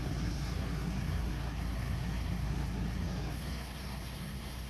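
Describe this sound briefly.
Wood-Mizer LT15 GO portable band sawmill running under load, its gas engine driving the band blade as the saw head is pushed by hand through a cant.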